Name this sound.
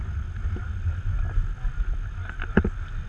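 wind and water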